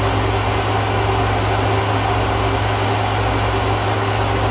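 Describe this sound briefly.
Steady low hum with a faint hiss underneath, unchanging throughout.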